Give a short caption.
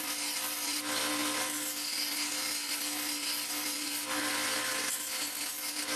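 Homemade mini belt sander driven by a repurposed 1/2 hp, 3800 rpm water pump motor, grinding a small steel workpiece against its 20 mm sanding belt.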